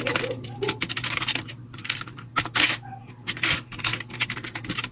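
Fast typing on a budget backlit mechanical keyboard: an irregular run of several key clicks a second, with the keycaps clacking as they bottom out.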